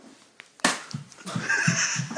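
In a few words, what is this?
laughter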